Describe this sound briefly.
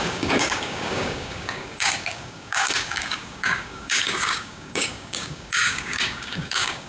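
Hands working crumbly pastry dough in a ceramic bowl.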